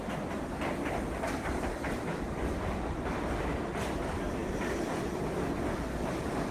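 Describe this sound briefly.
New York City Subway trains running through underground stations.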